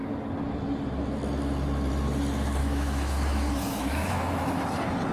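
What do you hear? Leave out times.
Union Pacific diesel-electric locomotives at the head of a loaded coal train passing close by.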